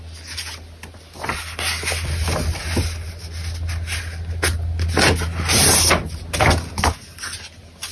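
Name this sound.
paper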